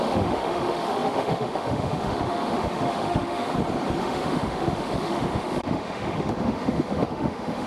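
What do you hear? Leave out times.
Express passenger coach running at high speed, about 127 km/h, heard at its open door: a steady rush of wheels on rail and wind with fast clickety-clack over the rail joints.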